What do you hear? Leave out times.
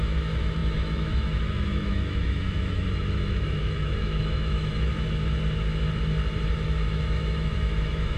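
Vespa GTS 300 ie scooter's single-cylinder four-stroke engine running under way, its pitch rising and falling with the throttle over a strong low rumble.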